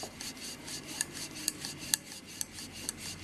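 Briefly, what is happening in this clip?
Wooden rolling pin rolling back and forth over poori dough on a flour-dusted board, a steady rubbing rasp with a fast, even run of light ticks.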